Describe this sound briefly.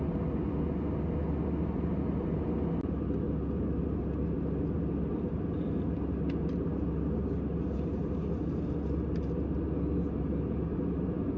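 Steady low rumble of an Airbus A320-200 in flight, engine and airflow noise heard from inside the economy cabin.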